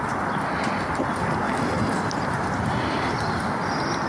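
Steady outdoor street background noise, with scattered faint clicks and a single sharp tap about a second in.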